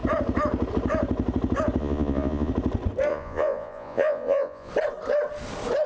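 Suzuki LT-Z 400 quad's single-cylinder four-stroke engine idling, then stopping abruptly about two and a half seconds in. A dog barks repeatedly throughout, heard alone once the engine is off.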